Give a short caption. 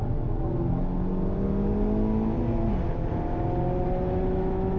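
Mazda MX-5's four-cylinder engine heard from inside the cabin while lapping a race track, pitch climbing as it accelerates hard and dropping back as it slows, several times over.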